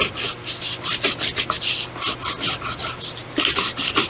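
Crayon rubbing on sketchbook paper in quick back-and-forth strokes, several a second, as a fish outline is traced over.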